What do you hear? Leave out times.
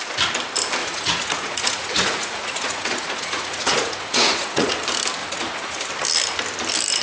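Ratchet clicking and metal clinks at a dirt bike's rear axle as the axle nut is loosened and taken off, over a steady hiss.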